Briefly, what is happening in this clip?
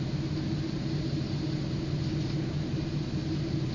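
KiHa 40 diesel railcar's engine idling steadily, heard from inside the passenger cabin.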